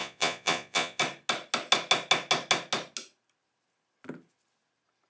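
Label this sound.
hammer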